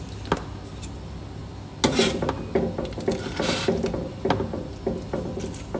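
Light clicks and clatter of metal kitchen utensils against a plastic colander lined with cheesecloth, as fresh ricotta curds are ladled in with a slotted metal spoon for straining.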